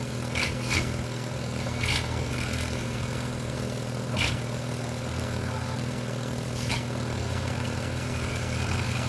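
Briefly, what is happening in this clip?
Heavily loaded logging truck's diesel engine running steadily at low speed under its load of logs.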